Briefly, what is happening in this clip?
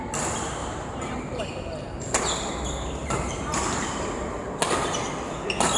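Badminton rackets striking a shuttlecock during a doubles rally.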